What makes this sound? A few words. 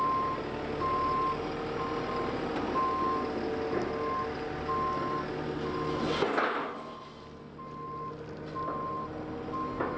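telehandler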